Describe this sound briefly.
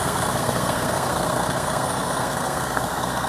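The diesel engine of a 2016 Freightliner Cascadia truck tractor catches as it starts.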